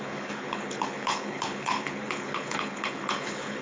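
Light, irregular clicks and taps of plastic containers and utensils being handled, about three a second, over a faint steady hum.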